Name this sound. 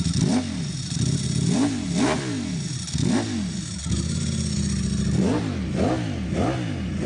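motorcycle engine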